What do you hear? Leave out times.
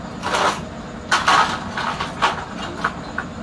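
Computer motherboards knocking and clattering as they are pulled out of a woven plastic sack and dropped onto a pile of other boards, with the sack rustling. The knocks come singly and in short clusters.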